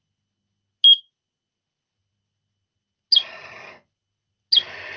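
Raymarine ST2000+ tiller pilot: a short beep from its keypad about a second in, then its electric drive motor running as it pushes the push rod out. The motor runs for under a second, stops, then starts again near the end and keeps running steadily, now that the supply gives it enough current.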